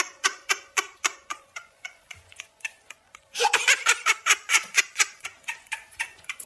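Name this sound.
laughter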